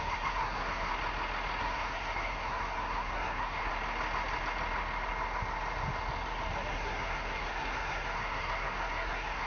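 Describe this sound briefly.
A diesel train engine idling steadily, with a constant whine over its rumble.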